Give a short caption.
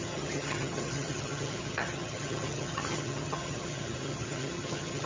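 Wooden spatula stirring and scraping egg pasta in a nonstick pan.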